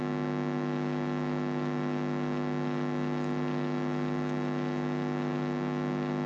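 Steady electrical hum with a stack of even overtones, unchanging throughout.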